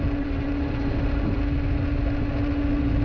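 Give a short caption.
Wind rushing over an action camera's microphone on a moving bicycle.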